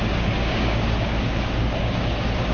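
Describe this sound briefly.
Boat engine running steadily under way, a low drone with the rush of water and wind noise over it.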